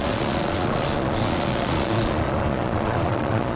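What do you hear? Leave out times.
Gravity-feed paint spray gun hissing as it sprays the car's panel, over a steady hum.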